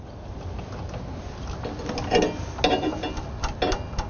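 Metal clicks and clacks of a cap frame being handled and fitted onto the cap driver of a Brother multi-needle embroidery machine, starting about halfway in, over a low steady hum.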